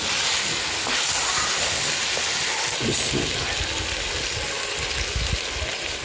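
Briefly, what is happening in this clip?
Spiced green beans and potatoes sizzling in a clay pot as a wooden spatula stirs and scrapes them.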